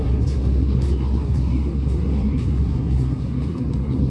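Diesel train idling at the station platform: a steady low engine rumble.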